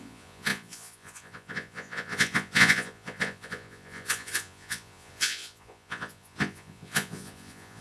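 Screwdriver backing screws out of a steel shield box: a string of small, irregular metal clicks and taps. The screws occasionally knock against the box.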